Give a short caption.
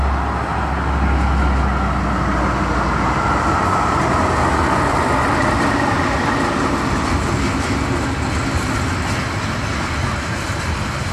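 Freight train passing.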